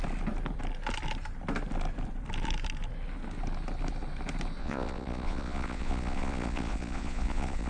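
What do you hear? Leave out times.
Specialized Stumpjumper Evo mountain bike riding a rough trail, heard from a handlebar-mounted camera: tyre and wind rush with frequent knocks and rattles as the bike goes over bumps.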